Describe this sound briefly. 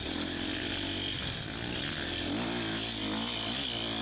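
Dirt bike engine revving up and down with the throttle as the bike rides a rough forest single track, with scattered clatter and knocks from the bike over the bumps.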